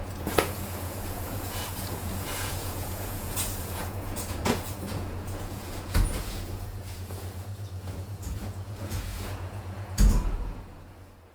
Il suono circolare e idraulico-meccanico della lavanderia a gettone di via Palestro.